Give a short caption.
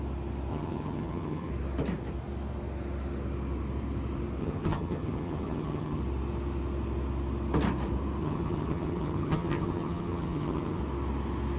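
Mack truck's engine running at a steady speed, driving a Schwing truck-mounted concrete pump.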